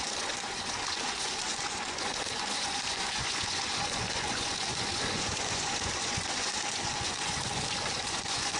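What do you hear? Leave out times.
Bicycle tyres rolling along a paved trail scattered with fallen leaves.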